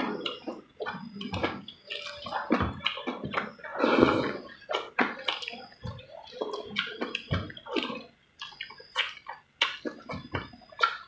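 Close-up mouth sounds of a man eating chicken curry and rice by hand: chewing and lip smacking with irregular short clicks, and fingers mixing rice on the plate near the start.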